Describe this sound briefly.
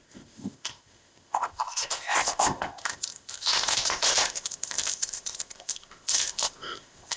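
Foil booster pack wrapper being torn open and crinkled.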